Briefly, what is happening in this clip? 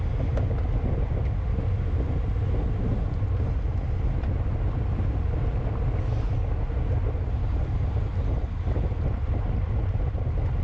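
Loud, steady wind buffeting a camera's microphone on a road bicycle moving at race speed.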